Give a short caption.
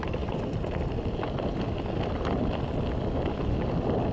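Mountain bike rolling downhill on a dirt track: steady tyre noise on loose dirt with wind on the microphone, and now and then a sharp knock or rattle as the bike goes over bumps.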